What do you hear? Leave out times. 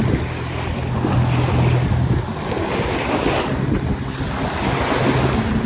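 Waves breaking and washing up the shore in repeated surges, with wind buffeting the microphone. A steady low engine hum runs underneath, fading in and out.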